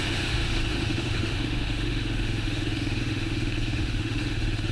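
X19 super pocket bike's small engine running at low speed with an even, steady beat of firing strokes. The sound cuts off abruptly just before the end.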